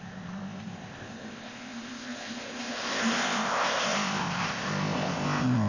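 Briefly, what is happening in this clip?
Small hatchback rally car at full stage pace, its engine revving hard and changing gear again and again, the pitch climbing and dropping several times.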